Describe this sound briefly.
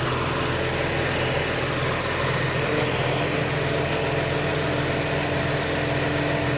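Garbage truck engine idling with a steady, unbroken drone.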